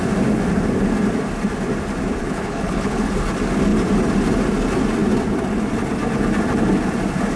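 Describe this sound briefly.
Automatic gantry car wash machine working over the car, heard from inside the cabin: a steady rushing noise with a motor hum.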